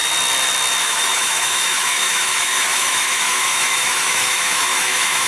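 Cordless electric ratchet running steadily with a high-pitched whine, driving a 6 mm Allen bit to run down an exhaust V-band clamp bolt.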